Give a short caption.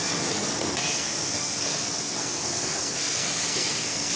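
Machinery of a semi-automatic box-making production line running steadily: conveyor and box-forming machines with a constant hum and a high hiss.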